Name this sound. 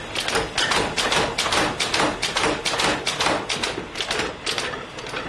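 power hammer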